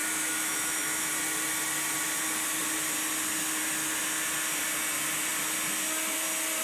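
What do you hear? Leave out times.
CNC router spindle running steadily, a single-flute 1/8-inch end mill milling 1/4-inch black ABS sheet at a low-ish spindle speed and a 40 inches-per-minute feed. A steady whine with a hiss over it, with a few brief low glides in pitch.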